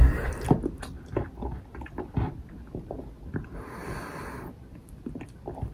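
Thick strawberry milkshake sucked up through a straw, with faint close mouth noises. There are two slurps, one at the start and one about four seconds in, each about a second long, with small lip and tongue clicks and swallows between them.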